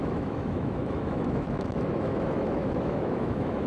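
Motorcycle ride at speed: steady wind rushing over the microphone, mixed with the bike's engine and road noise.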